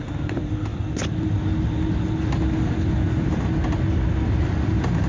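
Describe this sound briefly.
Bombardier M5000 tram pulling away from a stop, heard from inside the car.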